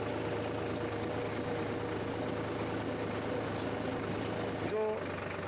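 Solis Yanmar 5015 E 4WD tractor's diesel engine running steadily while the tractor drives in second gear with four-wheel drive engaged, with a steady high hum over the engine note.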